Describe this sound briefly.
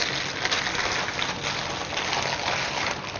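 Plastic zipper-lock bag and wax paper crinkling and rustling as hands work a stack of pastry sheets into the bag and smooth it flat, with many small crackles throughout.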